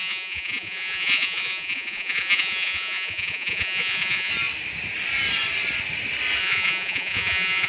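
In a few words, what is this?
forge blower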